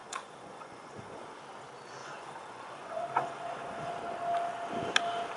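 Riding noise from a bicycle-mounted camera: a steady rush that grows louder, with a few sharp clicks and rattles. A little past halfway a steady, high whine sets in and carries on.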